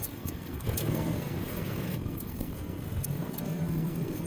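A motor vehicle engine running steadily, with a few light metallic clicks from hand tools on the brake caliper.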